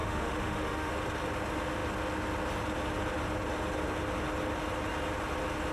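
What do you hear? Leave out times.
Truck engine running steadily, driving the Hammar 195 HB sideloader's hydraulic cranes as they lift a 20-foot container onto the trailer, with a steady hum over the engine drone.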